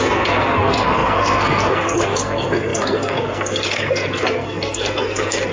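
Dry ice bubbling in water: a steady fizzing churn with many small pops. A low steady hum runs underneath.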